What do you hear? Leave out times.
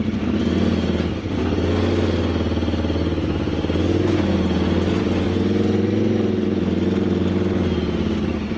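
Side-by-side UTV engine running under throttle, its pitch rising and falling again and again as it revs up and eases off.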